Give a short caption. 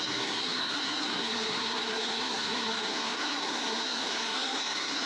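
Cordless drill running steadily at full speed with a high whine, drilling a 1/4-inch hole through the sheet-metal fan shroud at the radiator support.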